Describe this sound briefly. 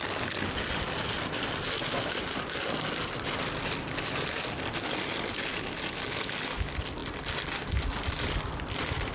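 Clear plastic packaging bag crinkling and rustling in repeated bursts as a new part is unwrapped by hand.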